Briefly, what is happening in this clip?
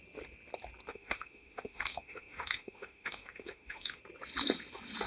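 A person chewing a bite of fried chicken momo: faint, irregular soft clicks spread through the mouthful.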